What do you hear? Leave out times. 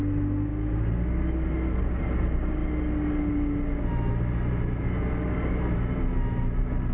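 New Holland B95B backhoe loader's diesel engine running steadily as the machine drives, heard from the operator's seat.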